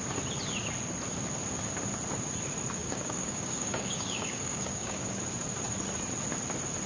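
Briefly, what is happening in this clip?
Swamp insects droning steadily at one high pitch. A few falling whistled bird notes come early.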